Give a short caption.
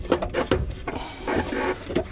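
Irregular knocks, clicks and scrapes of a classic Mini's heater unit being handled and worked up into place under the dashboard, hooking onto its latches and pivoting up against the bulkhead.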